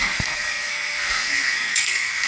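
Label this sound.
screwdriver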